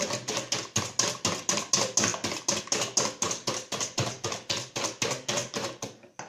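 Wire whisk beating eggs and sugar in a stainless steel bowl, clattering against the metal in quick regular strokes, about four or five a second. The whisking stops about six seconds in.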